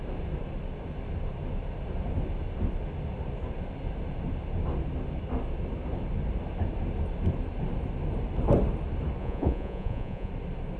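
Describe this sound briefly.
Long-distance passenger train running at speed, heard from inside the carriage: a steady rumble of wheels on rails.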